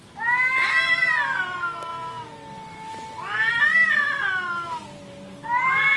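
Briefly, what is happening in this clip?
Two domestic cats yowling at each other in a standoff: long, wavering calls that rise and fall, traded back and forth.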